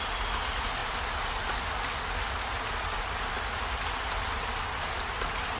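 Rain falling, a steady even hiss.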